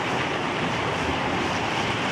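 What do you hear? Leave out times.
Model trains running on a model railway layout.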